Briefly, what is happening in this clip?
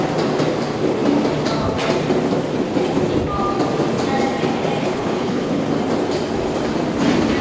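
Steady, loud echoing din of an underground pedestrian passage, with irregular footstep clicks on the tiled floor.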